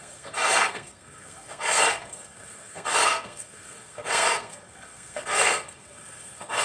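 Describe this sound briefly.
A person breathing hard and rhythmically while blowing up two Bo Bo balloons by mouth.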